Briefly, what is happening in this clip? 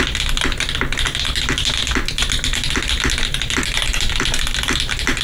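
Continuous fast typing on a Smith and Rune Iron165 mechanical keyboard with lubed vintage Cherry MX Black linear switches, an aluminium plate and GMK keycaps: a dense, steady stream of keystroke clacks with a couple of very brief pauses.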